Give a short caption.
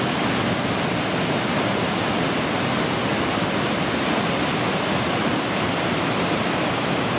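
Waterfall pouring over rocks into a pool: a loud, steady rushing of water.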